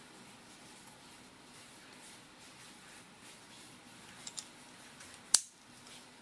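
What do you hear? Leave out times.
Handling of a polyester-and-neoprene dog collar and leash: webbing rubbing and scattered light clicks from its plastic side-release buckle and metal clip.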